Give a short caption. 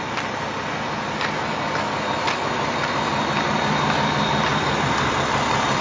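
Fire engine's engine running as the truck approaches, growing steadily louder as it pulls up close.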